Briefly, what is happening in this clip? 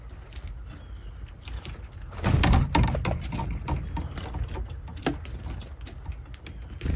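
Small birds at a hanging seed feeder: scattered short chirps and chip notes, wing flutters and light taps.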